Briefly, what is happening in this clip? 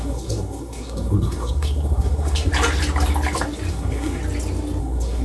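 Water splashing and dripping in short irregular bursts as raw chicken pieces are lifted and rubbed by hand in a pot of water in a sink, over a low steady hum.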